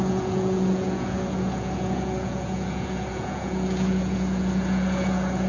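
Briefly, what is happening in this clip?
A steady, low mechanical hum from a motor, holding one pitch with a slight rise and fall in level, over a faint background hiss.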